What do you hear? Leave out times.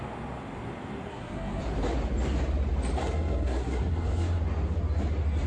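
A New York subway pump train, made of gutted R17/R21/R22 cars, running on the rails.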